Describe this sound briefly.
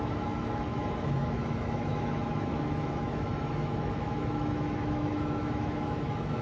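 Steady drone of running industrial machinery in a billet heating and hot-saw line, several steady hum tones over a constant mechanical noise.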